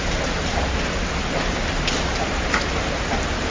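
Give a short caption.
Steady heavy rain falling, with many sharp individual drop ticks over an even hiss and a low rumble underneath.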